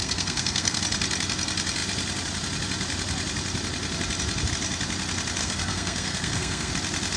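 Antique tractor engine idling steadily, with a low, even note.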